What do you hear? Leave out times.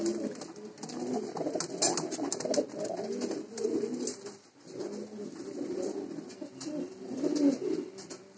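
Several domestic pigeons cooing in a small enclosed coop, their coos overlapping almost without a break.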